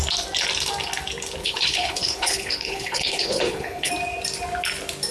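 Cashew nuts sizzling and crackling in hot ghee in a small iron tempering ladle, gradually getting quieter. A low bump sounds right at the start.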